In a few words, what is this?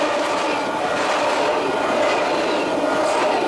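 passenger train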